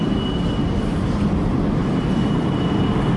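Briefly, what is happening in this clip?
R62A subway train rumbling through the tunnel as it approaches the station, with brief high wheel squeals now and then and the clatter of wheels over rail joints.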